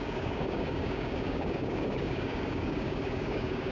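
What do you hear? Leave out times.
Off-road vehicle engine running steadily in the mud, a continuous low hum with one steady tone in it.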